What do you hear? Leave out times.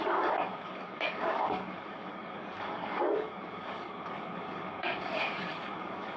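A spatula scraping and knocking against a pot while chicken keema is stirred.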